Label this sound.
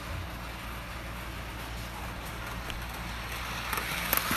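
whistle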